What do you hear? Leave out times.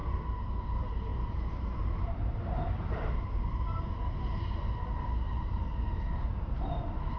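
Electric commuter train running at speed, heard from inside the front car: a steady rumble with a high steady whine over it, and scattered clicks as the wheels pass over the track.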